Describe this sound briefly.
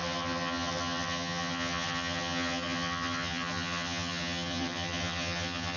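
Diesel-electric freight locomotives, the distributed-power units pushing a loaded BNSF coal train, passing under power: a steady engine drone with several held whining tones over the rumble of the train rolling on the rails.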